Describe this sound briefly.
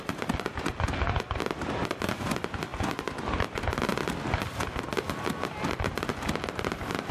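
Aerial fireworks bursting in a rapid, unbroken barrage, dozens of bangs and crackles overlapping during a festival finale.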